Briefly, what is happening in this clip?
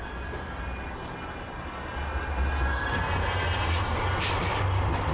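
Manchester Metrolink tram passing close by on street track.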